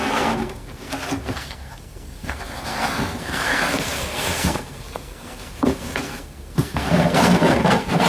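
A cardboard box sliding out of its sleeve, scraping until about half a second in, then fabric and tissue paper rustling and crinkling as a dust bag is handled and lifted from the box, with a sharp click around five and a half seconds in and the loudest crinkling near the end.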